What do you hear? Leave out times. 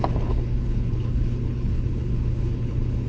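Steady low hum throughout.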